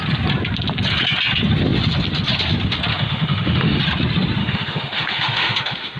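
Motorcycle engine idling close by with a steady, rapid low putter, getting quieter near the end.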